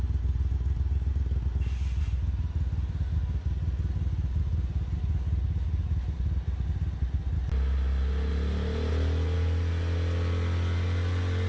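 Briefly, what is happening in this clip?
Honda Vario scooter's single-cylinder four-stroke engine running through an aftermarket racing exhaust freshly repacked with glasswool. The note is deep and bassy rather than tinny.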